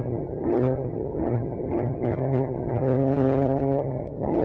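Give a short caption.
Genuine Roughhouse 50 scooter's small two-stroke engine revving up and down over and over.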